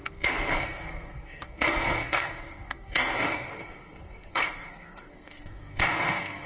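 Rifle fired five times in slow, evenly paced aimed shots about a second and a half apart, each sharp crack trailing off in echo.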